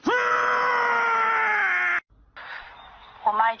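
A long, drawn-out wailing call whose pitch slides slowly down, cut off abruptly about two seconds in. Near the end, soft speech in Chinese begins.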